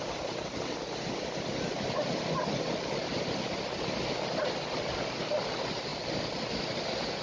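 Ocean surf washing in over a flat sandy beach: a steady, even rush of breaking waves and water running up the sand.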